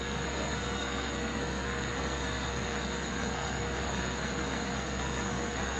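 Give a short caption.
Long Island Rail Road DE30AC diesel locomotive idling steadily at a standstill, with a low engine hum and a constant whine.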